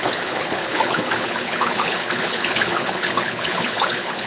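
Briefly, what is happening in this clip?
Steady trickle of running water, with scattered faint light clicks.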